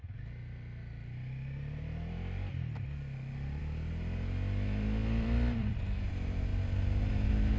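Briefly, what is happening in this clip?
Honda CB300F's single-cylinder engine heard from the rider's seat under way, its pitch climbing and dropping back several times as it goes through the gears.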